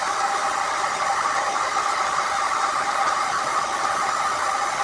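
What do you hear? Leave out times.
Handheld electric heat gun blowing hot air steadily: an even fan-and-air rush with a steady hum in it.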